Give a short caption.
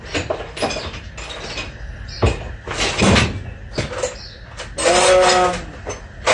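Wrenches and other metal hand tools clanking and clinking as they are rummaged through, a long run of sharp clinks.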